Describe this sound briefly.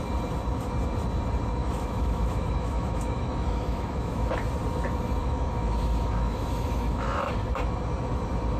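A steady low room hum with a faint whine, over the soft scrape of a paint brush working on canvas.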